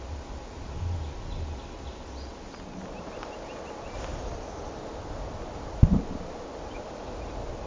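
Open-air ambience: a low rumble for the first couple of seconds, faint distant bird chirps, and one short sharp thump about six seconds in.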